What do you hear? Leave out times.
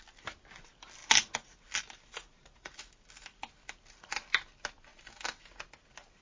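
Cardboard-and-plastic packaging of a clear stamp and die set being opened by hand: steady crinkling and rustling with scattered snaps.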